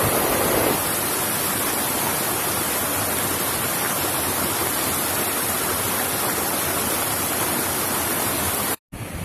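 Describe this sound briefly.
Shallow rocky stream rushing and splashing over boulders, a steady loud rush of water.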